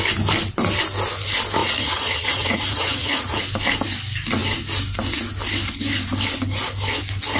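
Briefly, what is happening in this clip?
Wooden spatula stirring and scraping dry glutinous rice grains around a wok as they toast.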